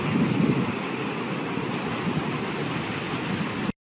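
A steady rushing noise with no tone or voice in it, a little louder in the first second, that starts suddenly and cuts off abruptly.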